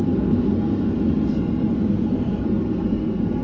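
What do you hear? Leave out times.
Cabin noise inside a Boeing 757-232 rolling out on the runway after landing: a steady rumble of its Pratt & Whitney PW2000-series engines and the airflow that slowly fades as the jet slows.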